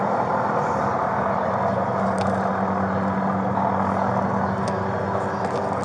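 Steady mechanical hum with a constant low drone, broken by two faint clicks, one about two seconds in and one about four and a half seconds in.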